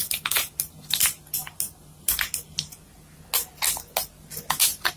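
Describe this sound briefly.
Parts of a Shimano Zee bicycle shifter handled during reassembly: irregular light clicks and small rattles of the plastic housing and metal ratchet plate being turned over and fitted.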